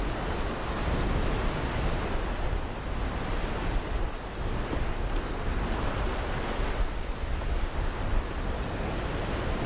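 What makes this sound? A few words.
ocean surf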